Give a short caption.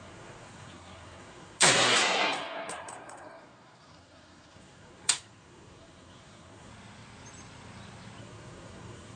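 DPMS Oracle AR-15 rifle firing .223/5.56 rounds from a bench rest.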